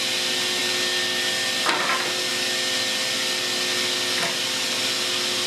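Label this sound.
table saw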